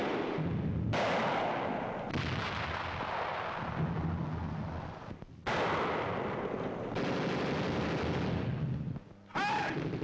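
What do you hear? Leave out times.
Dense, continuous battle gunfire of rifles and machine guns, with a few brief breaks, heard through the dull, narrow sound of an old film soundtrack.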